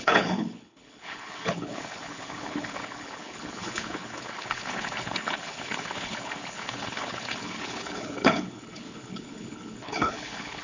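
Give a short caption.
Short kitchen sounds broken by brief silences: a knife slicing cured pork belly on a wooden board, along with pot and utensil clatter.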